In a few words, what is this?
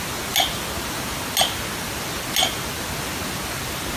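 sheet counter kicker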